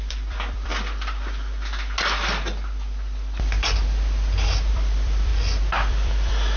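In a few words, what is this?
hacksaw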